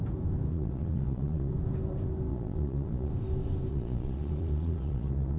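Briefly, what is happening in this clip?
BLS RABe 515 electric multiple unit running along the line: a steady low rumble of the moving train with faint steady tones over it and a few faint clicks.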